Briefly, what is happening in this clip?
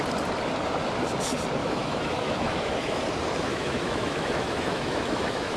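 Mountain stream rushing over rocks in shallow rapids, with a small waterfall, a steady even rush of water.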